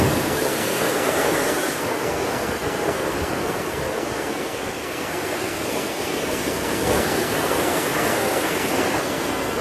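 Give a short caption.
Ocean surf breaking over and washing around rocks below a cliff: a continuous rushing wash.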